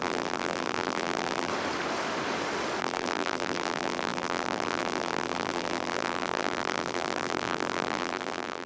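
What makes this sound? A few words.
river rapids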